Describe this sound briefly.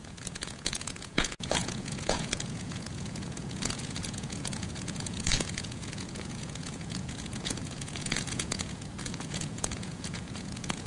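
Burning firewood in a fireplace crackling, with scattered sharp pops among many small ticks.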